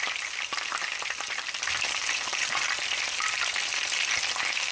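Hot ghee tempering of cumin, curry leaves, whole red chillies and green chillies sizzling and crackling in a wok. It gets louder about two seconds in as the tadka is poured over the karhi.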